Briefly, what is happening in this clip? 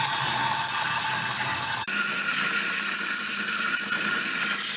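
Small benchtop belt sander running, with a steel axe head pressed against the moving abrasive belt: a steady grinding hiss over the motor's hum.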